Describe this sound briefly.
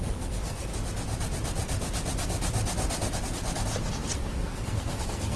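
Coloured pencil rubbing on paper in rapid, faint back-and-forth strokes that come in spells with short pauses, layering wax-based colour into a background that is becoming saturated with pigment and wax.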